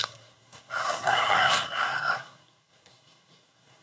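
A rooster crowing once, a single pitched call of about a second and a half.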